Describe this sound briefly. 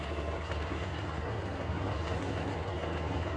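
The diesel-electric locomotives of a loaded grain train, a BNSF GE ES44AC leading an EMD SD70MAC, pulling under power as they come close and pass: a steady, heavy, low engine rumble that grows louder.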